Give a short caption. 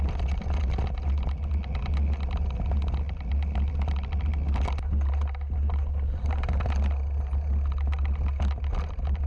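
Loud wind buffeting an action camera's microphone, a steady low rumble, over the constant rattling and knocking of a 2008 Intense Tracer mountain bike descending fast over rough trail.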